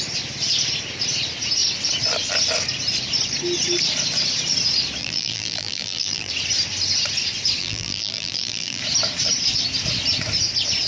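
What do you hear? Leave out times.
Chickens clucking, with a steady high chirping haze of small birds and a few soft knife taps on a wooden chopping board as fish is filleted.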